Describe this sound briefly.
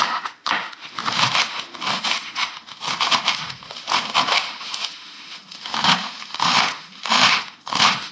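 Kitchen knife chopping fresh cilantro on a cutting board, crisp crunching cuts through the leaves and stems.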